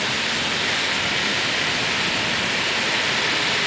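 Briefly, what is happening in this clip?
Heavy rain pouring steadily in a thunderstorm. Several rumbles of thunder swell and fade in the first two-thirds, over the hiss of car tyres on the wet street.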